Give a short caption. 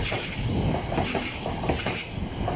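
Freight train passing.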